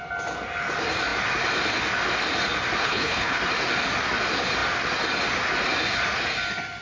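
Taiwan Railway EMU800 electric train passing at speed through a level crossing: a loud, even rush of wheels on rail and moving air builds about half a second in, holds for some six seconds, then fades. The crossing's warning bell rings steadily at the start and again near the end.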